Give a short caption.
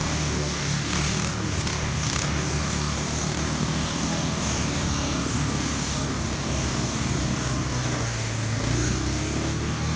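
ATV engines running under way, the pitch rising and falling as the throttle changes, over a dense rush of noise from water splashing under the wheels as the quads ford a shallow river.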